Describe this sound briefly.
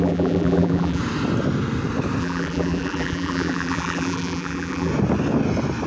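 Silage-harvest machinery working: a forage harvester and its tractors running steadily under load, a heavy engine drone with a wavering higher whine on top.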